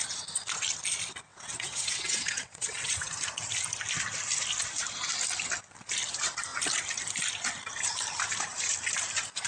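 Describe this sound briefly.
Hooves and feet squelching in wet mud: an irregular run of short wet clicks and sucking sounds.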